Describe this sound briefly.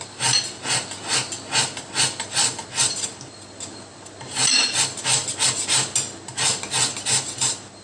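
Kitchen knife scraping and shaving a block of jaggery into crumbs, a fast run of rasping strokes with a couple of brief quieter pauses.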